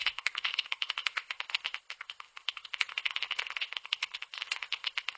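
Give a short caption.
Typing on a Mr.Suit 80 mechanical keyboard fitted with lubed and filmed Franken switches (NovelKeys New Cream stems in Cherry housings) on a PC plate with full foam and GMK keycaps. Fast runs of keystrokes broken by brief pauses.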